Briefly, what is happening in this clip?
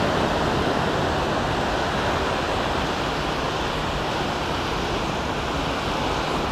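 Small waves breaking and washing up on a sandy shore, with wind on the microphone.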